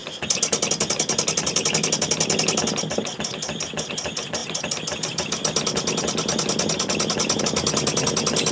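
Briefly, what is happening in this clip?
Several small model Wig-Wag steam engines running together on the bench, a fast, even chuffing of exhaust puffs.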